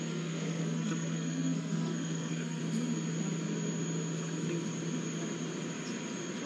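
Steady mechanical hum with a rushing air noise, and a low droning tone under it that cuts off about five and a half seconds in.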